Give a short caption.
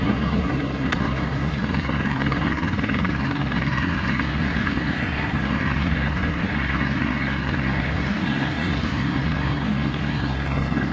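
Helicopter running steadily on the ground, its turbine engine and rotor turning at a constant pitch.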